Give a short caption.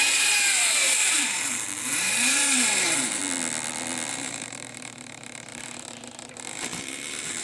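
A Lindbergh HO-scale switcher locomotive running on its track: the small electric motor whirs and the heavily reduced gear train rattles, with a whine that wavers in pitch. The gears, shafts and belts in its drive are worn.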